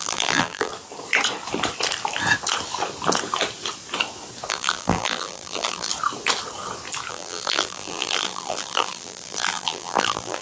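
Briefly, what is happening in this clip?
Close-miked chewing and biting of poori (puffed fried bread) by two people eating by hand: an irregular, continuous run of short crunchy mouth clicks.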